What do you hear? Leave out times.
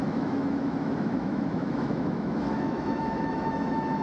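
Articulated tram running along its rails.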